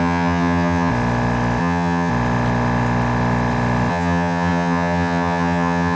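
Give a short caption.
Steady low electrical hum made of several constant tones, with no other sound standing out.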